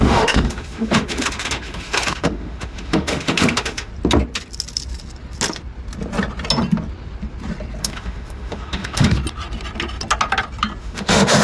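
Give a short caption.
Hands dismantling a microwave oven's wiring and parts inside its sheet-metal chassis: many short clicks, knocks and rattles as connectors and components are pulled loose.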